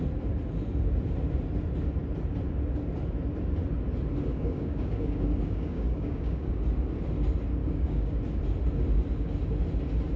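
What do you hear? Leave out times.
New York City subway train running along an elevated track, heard from inside the car.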